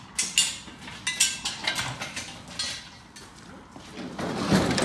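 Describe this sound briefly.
Steel clanks and knocks from the square-tube arms of an engine crane being handled and fitted, and from an engine being shifted on a ute's steel tray.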